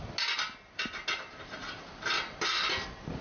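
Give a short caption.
Small loose steel parts and fittings of an autoclave clinking and clattering as they are picked up and handled on a countertop, in irregular bursts with sharp clicks.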